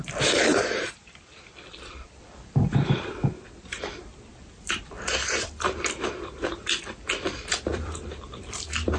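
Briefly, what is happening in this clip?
Close-miked eating sounds of a person eating rice and curry by hand: chewing, lip smacks and small wet clicks going on throughout.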